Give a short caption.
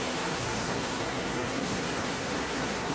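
Steady hiss and hum of workshop machinery, a belt grinder running with no blade pressed to the belt.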